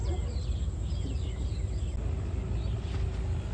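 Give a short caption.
Small birds chirping in quick, scattered calls over a steady low rumble.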